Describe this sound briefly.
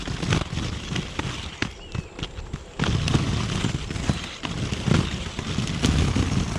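Inline skate wheels rolling over a gravel path, with a gritty crunching and crackling as he strides.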